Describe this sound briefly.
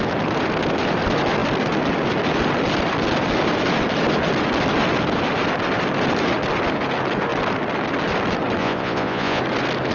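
Wind rushing over the microphone of a motorcycle at motorway speed, mixed with the bike's engine and tyre noise: a steady, loud rush with no break.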